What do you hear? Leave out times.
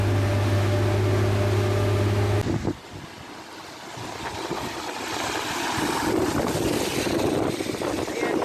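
Coach's diesel engine running with a steady drone, heard from inside the coach as it drives on a wet road.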